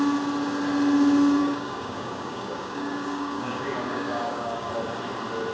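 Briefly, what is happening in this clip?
Tormach 770MX CNC mill roughing an aluminum blank with a 3/8-inch end mill under flood coolant, the spindle running at a steady speed. A low cutting hum comes and goes in stretches.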